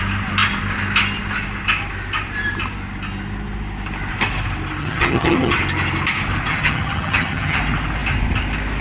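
Hitachi Zaxis 33U mini excavator's diesel engine running steadily while the machine swings round and moves on its tracks, with repeated sharp clicks and knocks over the engine sound.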